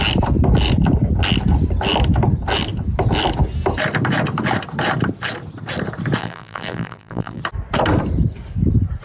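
Hand ratchet socket wrench clicking as it turns a wood screw into a timber post, in a run of sharp clicks that come faster in the middle, with one louder knock near the end.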